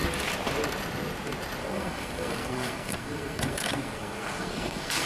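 Low room noise with a few short, sharp clicks or knocks about two and a half to three and a half seconds in.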